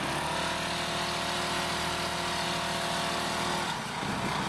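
Briggs & Stratton lawn mower engine driving a homemade outboard leg, running under throttle. Its note picks up slightly just after the start, holds steady, and changes about four seconds in.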